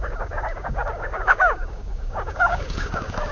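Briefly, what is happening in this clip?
A flock of crowned and spotted sandgrouse calling: a continuous chatter of short, quick calls from many birds.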